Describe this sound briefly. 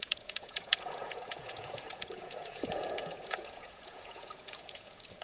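Underwater sound from a snorkeler's camera.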